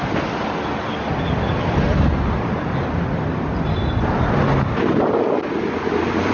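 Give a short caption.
Wind buffeting the microphone over the steady noise of passing street traffic.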